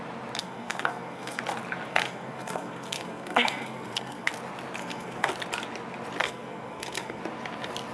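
Siamese cat biting and pawing a hollow plastic ball toy: irregular sharp clicks and crunchy taps of teeth and claws on plastic, a few each second, starting about half a second in.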